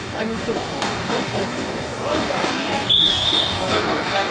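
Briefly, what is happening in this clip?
Crowd noise and scattered voices in a wrestling hall.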